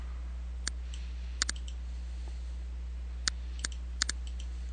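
Computer mouse button clicking: about seven short, sharp clicks, some in quick pairs, as points of a line and arc are placed in a CAD sketch. A steady low electrical hum runs underneath.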